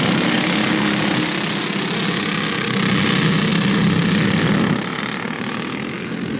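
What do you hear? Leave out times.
Several racing go-kart engines buzzing at high revs, their pitch rising and falling as the karts accelerate and ease off through the oval's turns.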